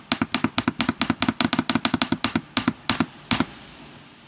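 Computer mouse button clicked rapidly, about twenty sharp clicks in three and a half seconds, slowing slightly toward the end, then one more click near the end. The clicks come from repeatedly clicking an arrow to scroll through the choices.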